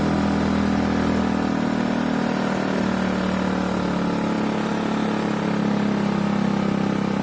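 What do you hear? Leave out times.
Piaggio Fly 125 scooter's single-cylinder four-stroke engine idling fast on choke.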